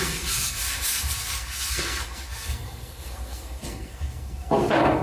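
Blackboard duster wiping chalk off a blackboard: repeated rubbing strokes that fade after the first couple of seconds, with a short louder sound near the end.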